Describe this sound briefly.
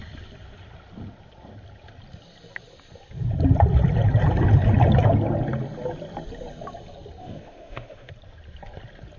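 A diver's scuba regulator exhaling underwater.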